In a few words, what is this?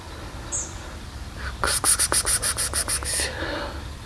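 scratching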